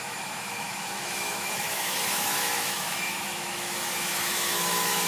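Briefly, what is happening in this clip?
CNC surfboard shaping machine's spinning cutter head machining a foam blank.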